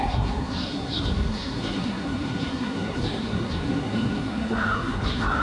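Fledgling barn swallows repeat thin, high, downward-sweeping chirps, the calls of young waiting to be fed. From about five seconds in, another bird's lower, arched calls repeat about twice a second.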